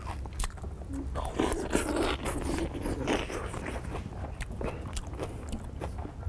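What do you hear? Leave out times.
Someone eating loudly close to the microphone.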